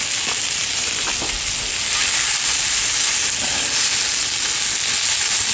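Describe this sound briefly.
Beef steak sizzling steadily in a small pan over a wood fire, with occasional crackles.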